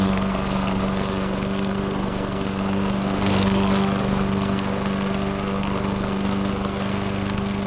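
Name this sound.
lawn mower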